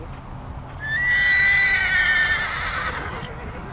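A horse whinnying once, starting about a second in and lasting about two and a half seconds: a high call that wavers and falls in pitch as it fades.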